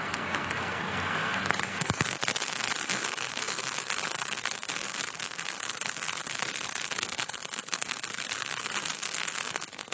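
Black Cat M1 Abrams firework fountain spraying sparks with a steady hiss. About one and a half seconds in it breaks into dense crackling that carries on until it dies away near the end.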